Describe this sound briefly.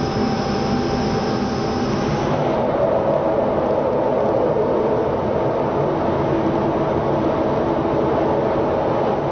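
F-16 fighter jet's engine and airflow noise heard inside the cockpit during display manoeuvres: a loud, steady rush.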